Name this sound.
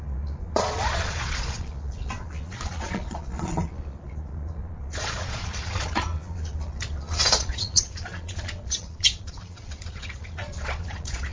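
water splashing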